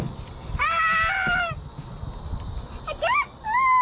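A small child's high-pitched voice: one drawn-out squeal about a second in, then two shorter squeals close together near the end.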